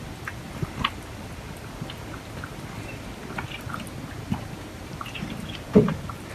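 Two cats eating from bowls: faint, irregular chewing and small clicks, with a soft thump about five and a half seconds in.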